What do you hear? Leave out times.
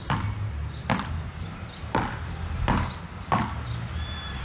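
Beach tennis paddles hitting the ball back and forth in a fast rally of volleys.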